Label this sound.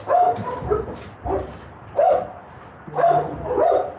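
dog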